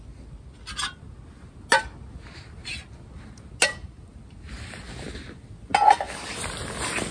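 Several sharp clicks or clinks, about a second apart, with a louder double click about six seconds in, followed by a steady hiss.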